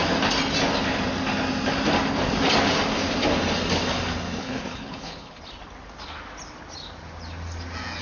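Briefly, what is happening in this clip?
Tracked excavator's diesel engine running under load as it works demolition rubble.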